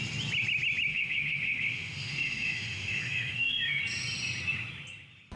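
Birds chirping and singing, several overlapping calls with quick warbling trills over a steady low rumble, fading and then cutting off near the end.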